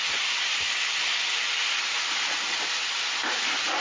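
Spinach and minced garlic sautéing in coconut oil in a skillet: a steady sizzle, with a few faint knocks.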